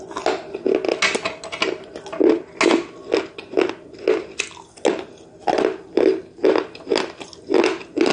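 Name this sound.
chalk chewing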